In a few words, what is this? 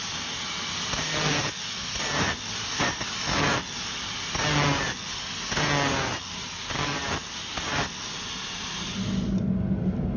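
angle grinder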